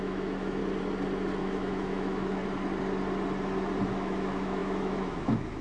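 A car running with a steady, even-pitched hum that cuts off about five seconds in, followed by a short thump.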